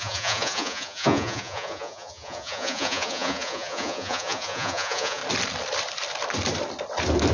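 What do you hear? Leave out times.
A flock of pigeons feeding and fluttering: rapid wing flaps and scuffling around a grain tray on a dirt floor.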